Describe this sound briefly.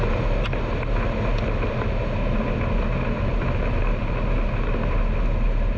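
Steady road and engine noise of a car driving, with a few faint clicks.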